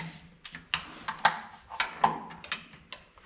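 Torque wrench ratcheting on an engine bolt: a run of sharp, uneven clicks as the bolt is pulled up in stages to 70 ft-lb.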